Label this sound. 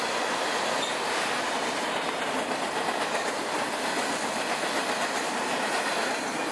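freight train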